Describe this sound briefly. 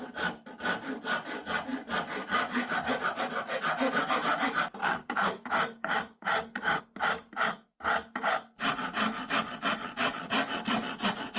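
A hand rasp filing a wooden axe handle in quick repeated strokes, in two long runs with a short pause between them.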